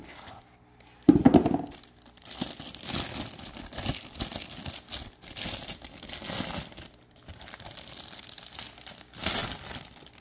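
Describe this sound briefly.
Clear plastic packaging bag crinkling and rustling loudly as a laptop is pulled out of it and its cardboard pulp inserts, with sharp crackles.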